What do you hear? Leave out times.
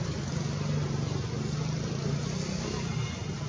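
Steady low mechanical rumble with a constant hum.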